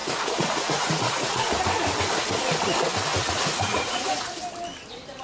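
Water splashing and churning around mute swans in a canal, swelling for about five seconds and then fading.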